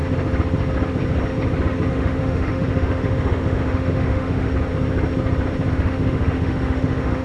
Sound effects > Other mechanisms, engines, machines
250817 090532 PH Ferryboat engine
Ferryboat engine at its cruise speed. Recorded between Calapan city and Batangas city (Philippines), in August 2025, with a Zoom H5studio (built-in XY microphones).
ambience, atmosphere, boat, container-ship, diesel, engine, ferry, ferryboat, field-recording, loud, machine, machinery, mechanism, motor, motorboat, noise, noisy, Philippines, seaman, seamen, ship, tanker